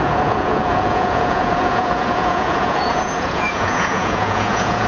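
Busy city street traffic: heavy vehicles such as buses and trucks running past, a steady noise with a constant engine whine, and a few faint high squeaks about three seconds in.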